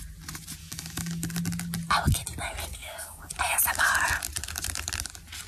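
Handling noise from a book being moved close to a phone's microphone: scattered clicks and rustles, a single knock a little under two and a half seconds in, and a short rustle about three and a half seconds in.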